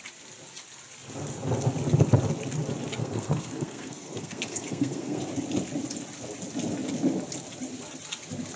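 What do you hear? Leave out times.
Steady rain pattering.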